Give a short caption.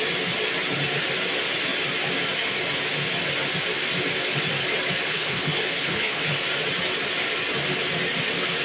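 High-speed 3D printer running flat out on a Benchy: a steady airy rush from its cooling fans and large blower, over a steady hum and faint irregular low pulses from the fast-moving axes.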